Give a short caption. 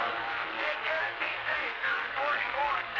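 CB radio receiver hiss with faint, garbled voices of distant skip stations overlapping in the noise: the far station has faded into the static.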